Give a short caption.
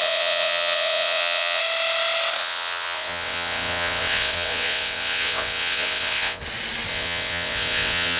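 Power drills at work on a house wall. About eight sharp clicks come first.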